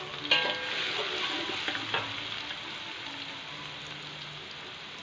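Chopped garlic and onion sizzling in hot oil in a wok while a metal spatula stirs and scrapes them around the pan, with a couple of sharp knocks against the metal about half a second and two seconds in. The sizzle slowly eases.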